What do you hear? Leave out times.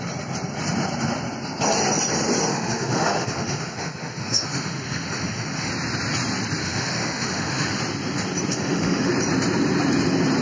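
A freight train passing close by.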